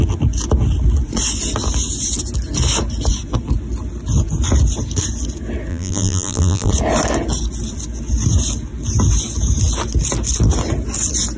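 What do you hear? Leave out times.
Ballpoint pen writing on a sheet of paper over a hard desk: irregular scratching strokes of the nib, with an occasional sharp tap.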